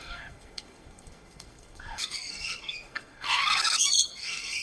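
Lorikeets squawking in harsh, screeching calls. There are two bursts of calls, the louder about three and a half seconds in, and another starts near the end.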